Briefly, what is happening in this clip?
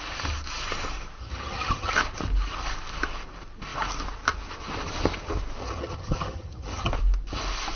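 Fabric panels being handled and arranged with a few sharp clicks.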